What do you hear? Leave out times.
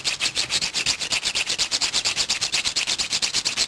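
A flat sanding stick rubbed rapidly back and forth across a resin figure part, smoothing the spot where it was just cut.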